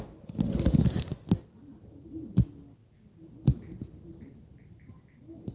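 A brief rustle, then three sharp knocks about a second apart, with a few faint ticks after them.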